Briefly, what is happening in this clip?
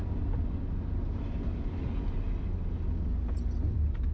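Nissan Patrol Y60 engine working off-road, its pitch rising and falling as it revs.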